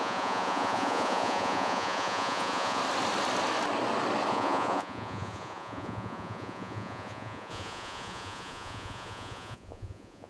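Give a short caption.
Highway traffic noise, with cars and trucks passing. The sound changes abruptly several times.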